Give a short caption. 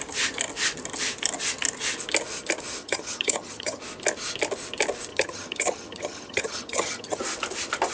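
A small bristle brush scrubbing the radio cabinet in quick scratchy strokes.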